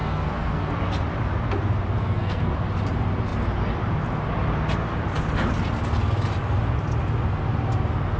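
Steady low mechanical drone of rooftop HVAC equipment running, with a few light metallic clicks and taps as panel parts and screws are handled.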